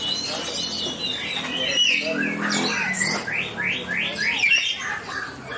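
Several caged songbirds chirping and calling over one another. About three seconds in, one bird gives a quick run of about six repeated sweeping notes.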